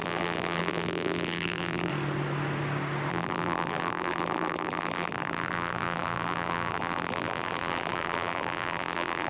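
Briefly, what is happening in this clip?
Busy road traffic.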